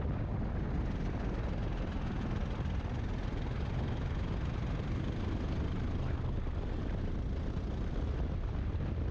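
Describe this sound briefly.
Racing kart engine running at speed, heard from the kart itself, with heavy wind noise on the microphone.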